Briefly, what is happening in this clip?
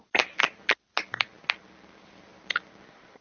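A run of sharp, short clicks.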